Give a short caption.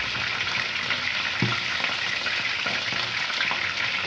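Chicken feet, beef and fish frying together in hot fat in one pan: a steady, unbroken sizzle, with a few faint knocks.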